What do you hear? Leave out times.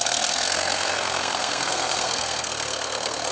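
Radial piston engines of a World War II bomber.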